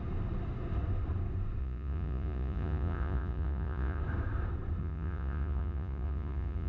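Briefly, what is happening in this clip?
Bajaj Dominar 400 motorcycle under way, its single-cylinder engine running steadily under road and wind noise.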